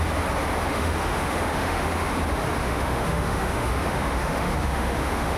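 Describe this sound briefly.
Heavy rain pouring onto a street, a steady hiss, with a low rumble of traffic underneath.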